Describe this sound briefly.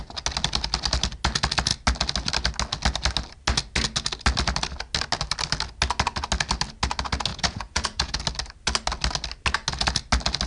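Computer keyboard typing fast and without letup, a rapid run of key clicks with only brief pauses.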